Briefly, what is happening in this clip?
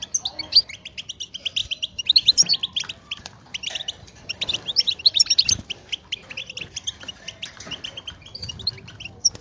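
European goldfinch twittering: a fast, continuous stream of short, bright chirps and calls. These are the contact calls goldfinches use to call to one another and announce where they are.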